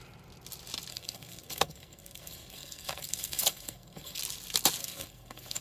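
A tobacco pipe's packaging being crinkled and torn open by hand: irregular crackling with a few sharper snaps.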